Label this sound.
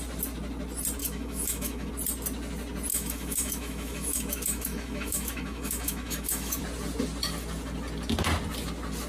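scissors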